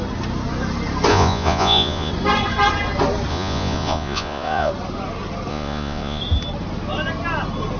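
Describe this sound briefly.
Busy street ambience with steady traffic rumble, car horns tooting and voices in the background, and a couple of short knocks.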